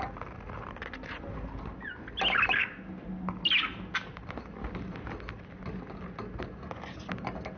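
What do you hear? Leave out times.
Budgerigars in a wire cage giving a few short, sharp chirps.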